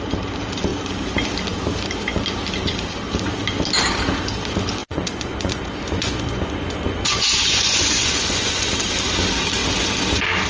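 Ghee melting and bubbling in a hot pan, with light scattered crackles and pops. About two-thirds of the way through, a sudden loud sizzle starts as banana slices go into the hot ghee, and it carries on as steady frying.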